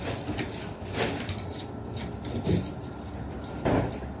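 A knife cutting and scraping at a cardboard box in a few short, slow strokes, with one sharp click near the end.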